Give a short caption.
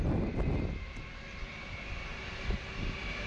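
Boeing 777-200's twin jet engines spooling up to takeoff thrust.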